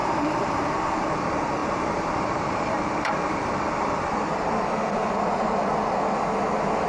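Steady cabin noise of a Boeing airliner in flight, the engine and airflow sound heard inside its lavatory. A single sharp click about three seconds in.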